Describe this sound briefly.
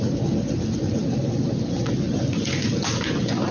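Pen colouring on paper, a faint light scratching over a steady low room hum.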